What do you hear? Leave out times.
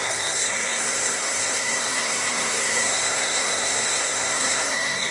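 Dyson DC05 vacuum cleaner running with a Mini Turbo Head fitted, its air-driven brush bar spinning fast.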